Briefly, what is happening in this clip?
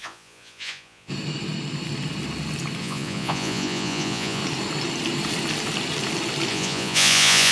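Sweet potato slices deep-frying in oil at 165–175 °C, with a steady sizzling and bubbling.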